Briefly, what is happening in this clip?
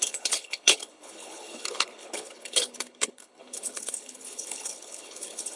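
Tap water running into a kitchen sink while dishes are rinsed by hand, with scattered clinks and knocks of plates and bowls against each other and the sink.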